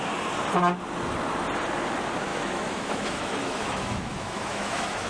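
A vehicle horn gives one short toot about half a second in, over the steady noise of passing vehicles on a wet road. A sharp click comes near the end.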